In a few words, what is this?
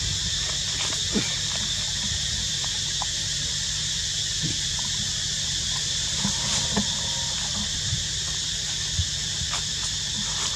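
insects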